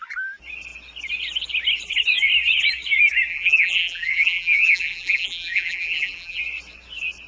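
Many small birds chirping together in a dense chorus of quick rising and falling chirps, fading out near the end.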